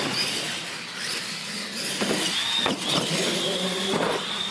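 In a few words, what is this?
RC monster truck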